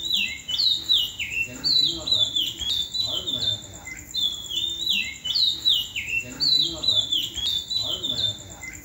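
Birds chirping: quick runs of short falling chirps, over a steady high-pitched tone.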